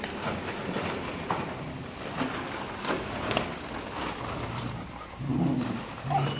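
Beagles playing tug-of-war over a plush toy, growling low in play, with a run of light clicks and knocks as plastic pit balls rattle under their feet; the growls are strongest late on.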